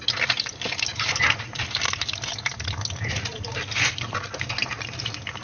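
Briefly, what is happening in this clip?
Breadcrumb-coated chicken chunks deep-frying in hot oil in a wok: continuous sizzling with dense crackling, over a low steady hum.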